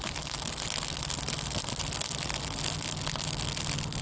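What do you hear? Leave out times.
Small campfire of damp wood catching and growing: frequent irregular sharp crackles and pops as the flames take hold.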